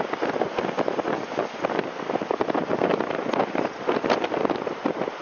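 Hurricane-force storm wind buffeting the microphone: a loud, dense crackling rush that surges and dips with the gusts.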